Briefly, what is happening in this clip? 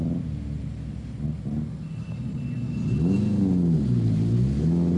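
Rally car engine revving hard through its gears, pitch climbing and dropping again and again.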